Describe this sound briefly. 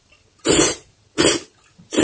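A person slurping soupless instant noodles from a cup: about seven short, noisy slurps.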